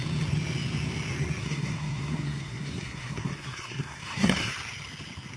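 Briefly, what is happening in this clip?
Zipline trolley pulleys rolling along the steel cable with a steady low whir, with wind rushing over the microphone.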